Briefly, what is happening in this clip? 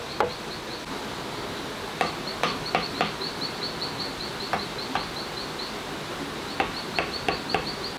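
A knife blade being struck into a green bamboo tube, in runs of several quick, sharp knocks, cutting out a round hole. Behind it an insect chirps in fast, even pulses that come and go.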